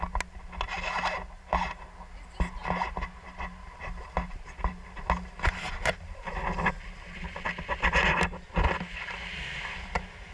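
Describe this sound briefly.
Wind rushing over an action camera's microphone during a tandem paraglider flight.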